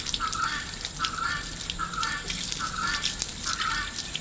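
Water from an outdoor tap running and splashing onto grass as a processed quail carcass is rinsed under it. A repeated call sounds in the background about every half second.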